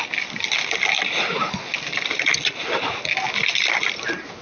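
Gritty red dirt being scooped by hand in a plastic bowl and poured back into it, a dense crackling hiss of falling grains full of small clicks, with one sharp click about four seconds in.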